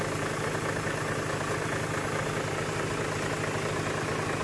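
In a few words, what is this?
truck engine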